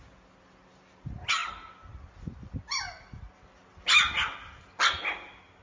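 Husky puppy barking: about five short, yappy barks roughly a second apart, one of them a yelp that slides down in pitch.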